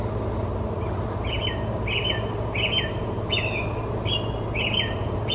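A bird calling, one short note repeated evenly about one and a half times a second, seven times, starting about one and a half seconds in.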